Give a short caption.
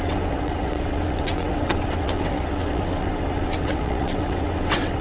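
A few short, sharp clicks and ticks as thin low-voltage control wire is handled and routed down a furnace cabinet.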